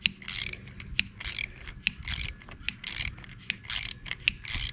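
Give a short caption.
Ratchet wrench clicking in repeated strokes as a very tight nut is worked off.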